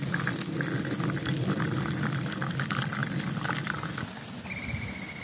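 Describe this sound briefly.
Water bubbling at the boil on a camp stove, over a steady low rumble.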